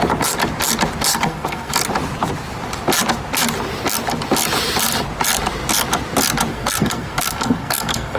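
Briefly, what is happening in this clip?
Ratcheting hand screwdriver driving a screw into a wooden record crate.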